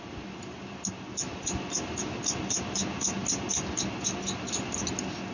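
Small nuts being threaded by hand onto the screws of an acrylic camera mounting plate: a run of light, high-pitched clicks, about three or four a second, starting about half a second in and fading out near the end.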